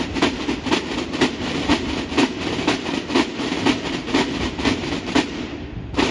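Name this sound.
snare drum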